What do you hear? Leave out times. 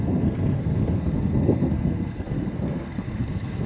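Gusty wind buffeting the microphone on an open fishing boat, with water slapping the hull.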